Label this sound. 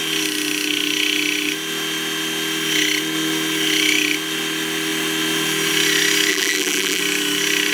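belt sander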